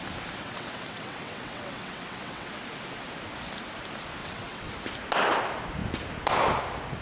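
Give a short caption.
Wind buffeting the microphone.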